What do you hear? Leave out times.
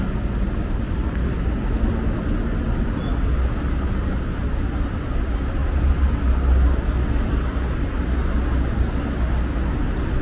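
City road traffic running past: a steady low rumble of engines and tyres with engine hum from passing vehicles.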